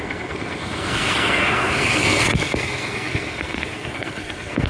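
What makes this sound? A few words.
machine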